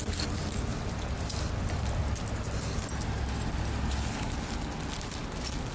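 Small metal pieces lightly jingling and clicking at irregular moments, over a low rumble that fades about four seconds in.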